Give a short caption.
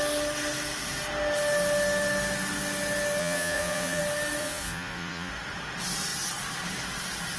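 Multi-spindle CNC wood router running with a steady whine as it cuts a wood panel, under the hiss of a compressed-air blow gun clearing chips.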